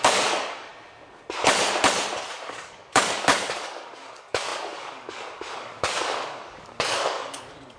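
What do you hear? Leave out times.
Pistol fire, about thirty shots, mostly in quick pairs, each ringing out with a long echo.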